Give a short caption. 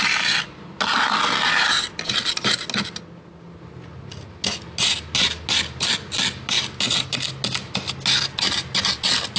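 A white plastic scraper dragging through thick, soft freezer frost.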